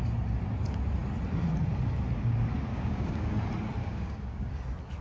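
Steady low vehicle rumble, swelling a little through the middle.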